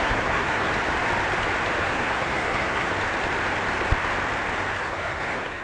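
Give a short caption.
A packed chamber of members of Congress applauding, heard in an old newsreel recording.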